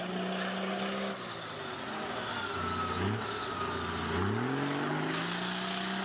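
Off-road 4x4 vehicle's engine revving hard: it climbs in pitch and is held at high revs, drops back, gives a short blip, then climbs again about four and a half seconds in and stays high.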